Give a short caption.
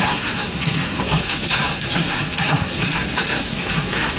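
Raw washed rice toasting in a little oil in a nonstick frying pan, sizzling steadily while a wooden utensil stirs it, with frequent small clicks and scrapes against the pan. This is the dry-toasting step before the rice is cooked into congee.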